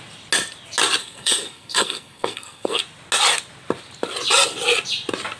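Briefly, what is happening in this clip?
Stainless steel spatula scraping and clinking against a metal wok as it stirs and spreads curry paste frying in coconut cream, a constant run of sharp irregular clicks and scrapes.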